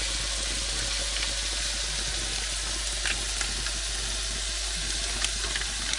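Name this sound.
frying food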